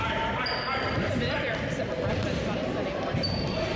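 Basketball bouncing a few times on a hardwood gym floor, echoing in the large hall, with a few short high squeaks and faint background chatter.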